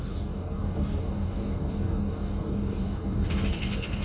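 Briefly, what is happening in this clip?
Narrowboat engine running steadily at a slow cruise, an even low chugging thrum.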